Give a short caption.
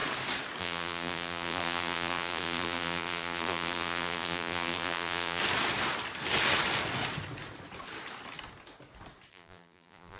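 Thin plastic wrapping crinkling and rustling as it is pulled off a foam mattress.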